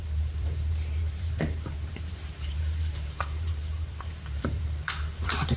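Scattered small clicks and taps from handling a silicone resin mold and a plastic mixing cup with a stirring stick, more of them close together near the end, over a low steady hum.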